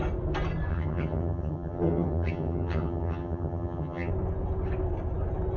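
Small compact tractor's engine running steadily under way, a constant drone with low rumble, overlaid by scattered rattling clicks and a sharper knock about one and a half seconds in.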